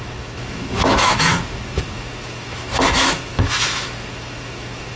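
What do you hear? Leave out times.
Kitchen knife cutting through slices of white sandwich bread onto a wooden cutting board, trimming off crusts and cutting the bread into squares.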